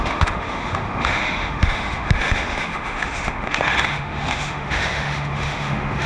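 Footsteps scuffing along an asphalt driveway at a walking pace, with scattered sharp knocks of camera-handling noise. A steady low hum comes in about four seconds in.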